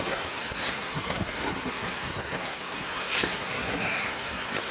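Steady rush of wind on the microphone over washing harbour water, with two brief louder gusts.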